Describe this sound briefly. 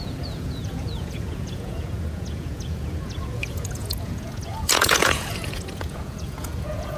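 Hands sloshing and splashing in shallow lake water while searching for snails.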